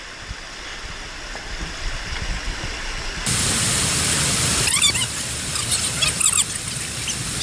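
River whitewater rushing. The rush comes in suddenly, much louder, about three and a half seconds in after a quieter stretch, and a few short high calls sound over it about five and six and a half seconds in.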